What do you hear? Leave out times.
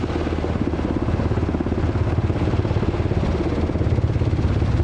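UH-60 Black Hawk helicopter taxiing on the ground, its twin turboshaft engines running and four-blade main rotor turning, giving a steady low rotor beat under turbine noise.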